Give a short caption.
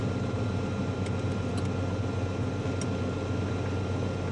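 Cirrus SR22's six-cylinder Continental IO-550 engine running steadily at low taxi power, an even drone with a few faint clicks.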